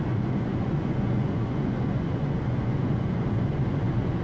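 Steady road noise of a vehicle driving along a highway, heard from inside: a low rumble of engine and tyres with a hiss of wind.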